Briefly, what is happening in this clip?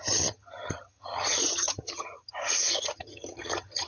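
Close-miked eating: chewing with bites and crunches, heard as a series of short separate bursts of mouth sounds.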